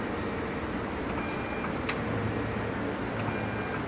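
Steady mechanical hum with a sharp click about every two seconds and a short, faint high tone between the clicks, repeating in a regular cycle.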